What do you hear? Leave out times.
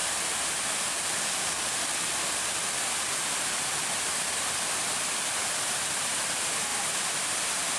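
Large tiered fountain: water jets and water spilling down the stepped tiers, a steady, even rush of splashing water.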